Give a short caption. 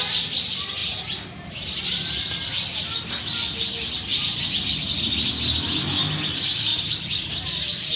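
Birds chirping over a steady high hiss of outdoor ambience.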